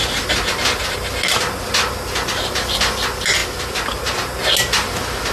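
Pencil lead scratching faintly along the blade of a steel try square as a line is marked across paper-covered hardboard, with four light, sharp clicks as the square and pencil are handled, the last as the square is lifted off.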